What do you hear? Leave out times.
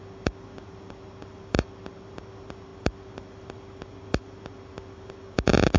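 Several loud bursts of scraping and rubbing as the probe carriage of a waveguide slotted line is slid by hand along the microwave test bench. A steady electrical hum from the bench equipment runs underneath.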